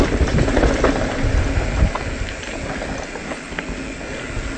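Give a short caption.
Mountain bike riding down a rocky trail.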